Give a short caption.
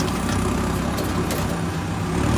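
JCB backhoe loader's diesel engine running at idle.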